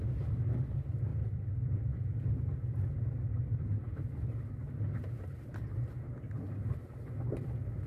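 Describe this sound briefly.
Car driving on a gravel dirt road, heard from inside the cabin: a steady low rumble of tyres and engine, with scattered small clicks and knocks.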